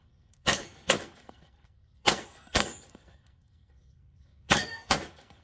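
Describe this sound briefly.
Handgun fired in quick pairs, about eleven shots in all, with a short metallic ring after some of them.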